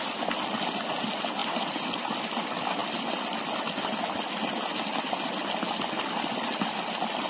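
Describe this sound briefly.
Water gushing steadily from an inlet pipe and splashing into a trout pond.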